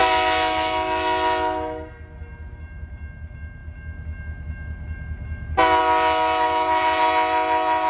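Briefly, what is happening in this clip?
EMD SD75I diesel locomotive's air horn sounding the grade-crossing signal: long, long, short, long, each blast a steady multi-note chord. The locomotive's low engine rumble runs underneath.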